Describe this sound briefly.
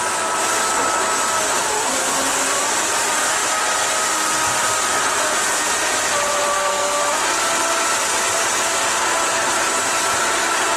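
Electric jet-surfboard jet drive running in a water test tank: a steady loud rush of churning water from the jet outlet, with the brushless motor's whine over it, stepping up and down in pitch now and then.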